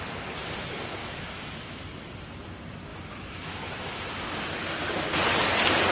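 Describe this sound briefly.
Small waves washing onto a sandy beach.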